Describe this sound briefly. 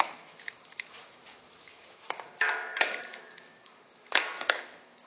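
Scattered clicks and knocks of footsteps and handling on a concrete floor.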